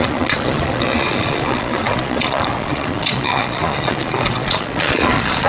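Close-up eating sounds: a person slurping up chicken noodles and chewing them, with scattered wet mouth clicks.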